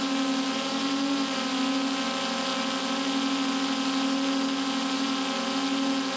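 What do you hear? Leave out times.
Electric motors and propellers of a radio-controlled aerial drone, heard close up from the camera it carries, giving a steady pulsing hum.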